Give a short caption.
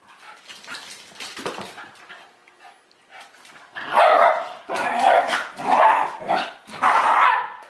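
Shiba Inus play-fighting, with barking.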